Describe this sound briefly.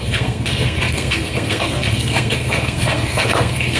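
Scattered light clicks and knocks over a steady low hum.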